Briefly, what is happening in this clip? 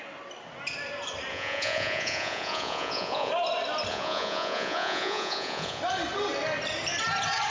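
Handball game sounds in an echoing sports hall: the ball bounces on the hardwood court while players and spectators shout and chatter.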